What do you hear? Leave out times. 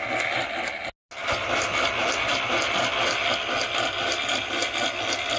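Mattel Major Matt Mason Firebolt Space Cannon's battery-powered motor and sound action running.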